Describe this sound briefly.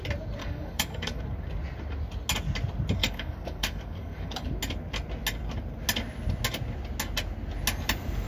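Irregular metallic clicks and knocks of hand tools at work on a car's front suspension while arm bushes are refitted, over a steady low background rumble.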